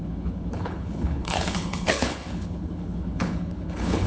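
Plastic wrapping on a rolled, vacuum-packed mattress crinkling and rustling as it is handled, in irregular bursts, the loudest about one and a half seconds in and again near the end.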